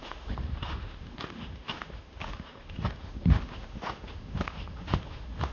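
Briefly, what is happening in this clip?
Footsteps of a person walking at a steady pace on a frosty dirt and leaf-litter trail.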